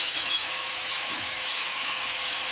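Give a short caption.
Handheld angle grinder cutting out the mortar joints of brickwork, a steady gritty grinding hiss that surges a little as the tool is worked along the joints.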